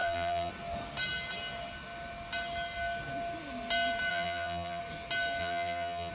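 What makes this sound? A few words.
locomotive bell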